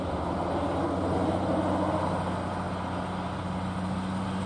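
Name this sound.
truck engine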